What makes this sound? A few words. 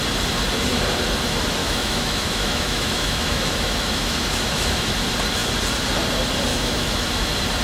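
rumble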